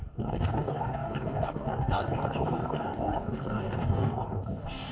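Scuba diver's exhaled bubbles gurgling out of the regulator, heard underwater, for about four and a half seconds. A short hiss follows near the end.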